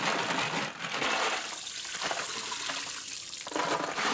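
Tap water running and splashing into a utility sink as a container of dirty soapy water is rinsed out and emptied down the drain.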